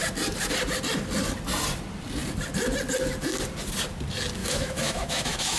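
A large kitchen knife sawing back and forth through the firm, netted rind of a Limelon (lime-melon hybrid) on a wooden chopping board, in a run of short strokes, about three a second.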